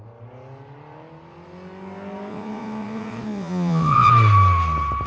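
A car engine revving up steadily for about three seconds, then dropping in pitch as the tyres screech. The screech is loudest about three and a half seconds in.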